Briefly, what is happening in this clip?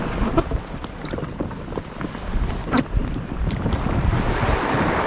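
Sea water sloshing and lapping against a kayak's hull, with wind buffeting the microphone.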